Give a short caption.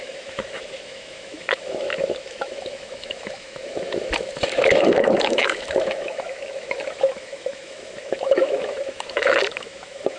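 Muffled underwater water noise heard through a sealed waterproof camera housing: gurgling and bubbling with scattered small clicks.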